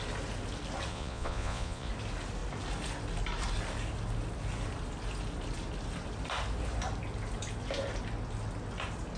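Thick pork and liver stew being stirred in a nonstick pot with a spatula: wet, sloppy stirring of the meat and sauce, with occasional clicks and knocks of the spatula against the pot, the sharpest about two-thirds of the way through, over a steady low hum.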